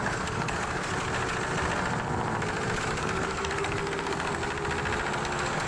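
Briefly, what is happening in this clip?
Motorcycle engine idling steadily and loudly, close by.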